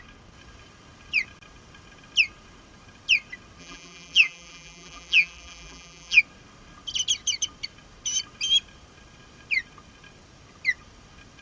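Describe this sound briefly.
Osprey calling.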